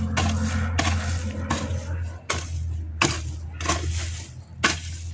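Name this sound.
weeding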